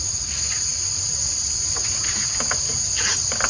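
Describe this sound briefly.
Steady high-pitched insect chorus, a continuous two-toned drone, with a few light taps and clicks.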